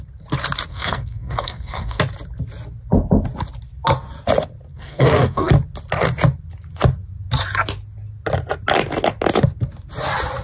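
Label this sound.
slime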